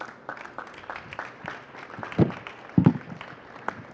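Audience applauding, a spread of irregular hand claps. Two louder low thumps stand out about halfway through.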